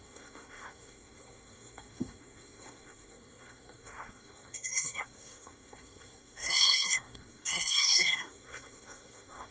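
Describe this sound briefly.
Newborn husky puppy squealing in a few short bouts of loud, high, wavering cries.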